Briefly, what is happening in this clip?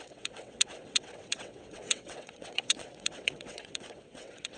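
Footsteps crunching over dry dirt and twigs.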